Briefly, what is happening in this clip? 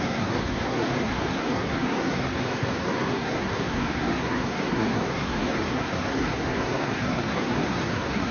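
Steady rush of falling water, an even hiss that does not change, with no duck calls standing out.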